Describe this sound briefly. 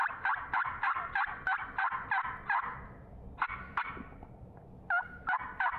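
Turkey yelping.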